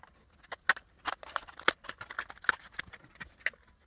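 Scissors cutting through a clear plastic blister pack, a quick run of sharp, irregular snips and crackles of stiff plastic.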